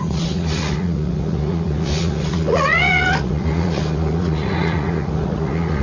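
A cat meowing twice, two rising meows, one at the start and one about three seconds later, over a steady low hum.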